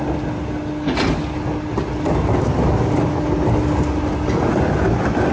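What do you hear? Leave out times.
Freightliner New Way rear loader garbage truck working: the engine and hydraulics run with a steady hum while the cart tippers lift and dump plastic recycling carts, with repeated bangs and knocks of the carts against the hopper. The packer blade cycles to pack the load.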